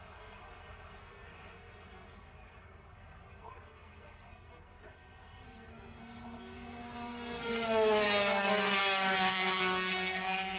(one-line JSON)
{"title": "Derby, UK - british motorcycle grand prix 2006 ... free practice 125", "date": "2006-06-30 09:00:00", "description": "british motorcycle grand prix 2006 ... free practice 125 ... one point stereo mic to minidisk", "latitude": "52.83", "longitude": "-1.37", "altitude": "81", "timezone": "Europe/London"}